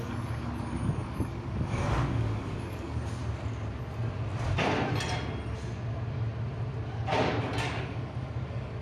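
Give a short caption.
Diesel engine of a Kato NK-250 truck crane running steadily while it lowers a load.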